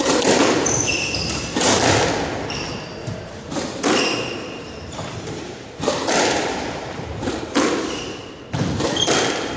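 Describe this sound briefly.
Squash rally.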